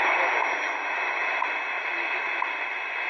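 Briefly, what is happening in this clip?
Hitachi Hi-Phonic WH-888R portable AM/shortwave radio playing static: a steady hiss of noise through its speaker.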